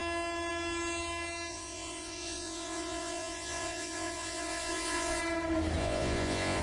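Electric locomotive horn sounding one long, steady blast as an express approaches at high speed, its pitch dropping as the engine passes about five and a half seconds in. It is followed by the loud rush of LHB coaches going by at speed.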